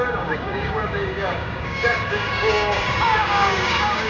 500 cc motorcycle race ... part two ... Starkeys ... Donington Park ... the race and associated noise ... Sony ECM 959 one point stereo mic to Sony Minidisk ...